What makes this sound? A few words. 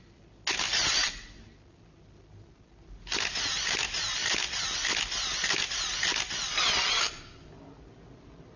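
camera shutter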